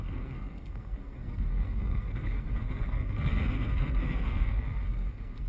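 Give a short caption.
Airflow rushing over the microphone of a paraglider in flight, a steady rush with a low buffeting rumble.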